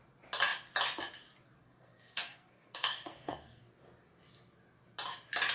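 Metal spoon scraping and clinking against a ceramic bowl and the rim of a plastic food-chopper jar as fried shallots are scooped in: about seven short clinks and scrapes, several in quick pairs.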